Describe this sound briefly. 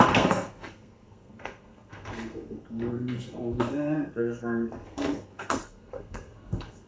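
Clicks and knocks of plastic handle parts and cable clips being handled during assembly of an electric artificial-grass vacuum.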